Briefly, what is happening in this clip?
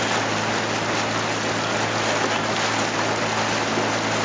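Steady rushing splash and wash of water as a dragon boat's crew paddles it along, with a constant low hum underneath.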